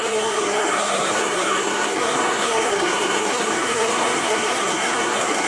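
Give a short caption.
1969 Lucas 441B-72 horizontal boring mill running under power, its table traversing along the ways: a steady mechanical whine of drive motor and gearing with several held tones.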